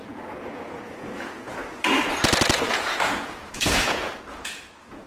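A rapid burst of gunfire, about six shots in under a second, followed about a second later by a single loud bang.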